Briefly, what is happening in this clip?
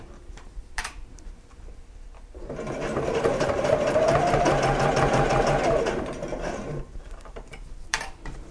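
Juki computerised sewing machine running a straight stitch in short runs, with a fast, even needle rhythm.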